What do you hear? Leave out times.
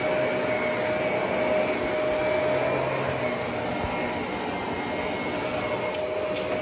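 Shark Navigator upright vacuum running steadily as it is pushed over carpet, with a steady motor whine at one pitch. It is a test run after its clog was cleared, and it runs normally.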